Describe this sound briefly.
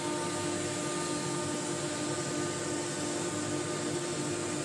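GY-MS1525ACG automatic-tool-change CNC router running: a steady machine hum with several constant whining tones that hold the same pitch and level throughout.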